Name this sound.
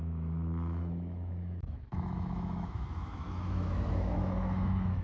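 truck engine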